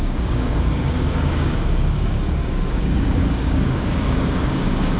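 Steady vehicle engine and road noise with a strong low rumble.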